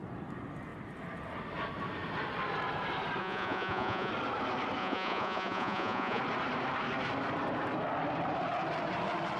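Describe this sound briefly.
Sukhoi Su-27/Su-30 fighter's twin AL-31F turbofan jet engines, loud and continuous as the jet flies past in a display pass.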